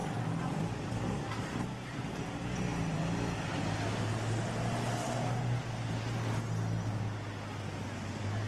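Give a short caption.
City street traffic: engines of cars, taxis, tuk-tuks and motorbikes running and passing over a steady hum of road noise, with people's voices mixed in.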